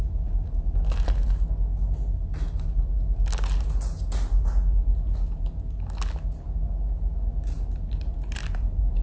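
Steady low rumble of room noise with a handful of short, scattered rustles and clicks.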